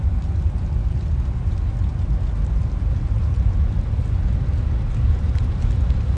Das Nasse Dreieck (The Wet Triangle), wildlife and the distant city in a secluded green space, once part of the Berlin Wall, Berlin, Germany - Long and heavy freight train
Followed by normal SBahn passenger trains.